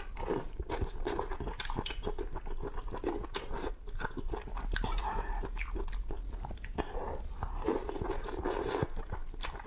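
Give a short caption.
Close-miked slurping of noodles out of spicy broth, with wet chewing and mouth smacks coming thick and fast, one mouthful after another.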